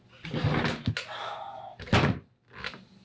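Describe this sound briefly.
A chair being moved and sat in at a wooden table.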